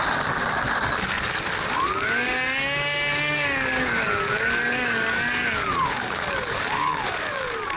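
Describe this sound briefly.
Electric motor and propeller of a Quanum Observer FPV plane, heard from its onboard camera, whining and repeatedly rising and falling in pitch with the throttle as it lands and runs along the grass.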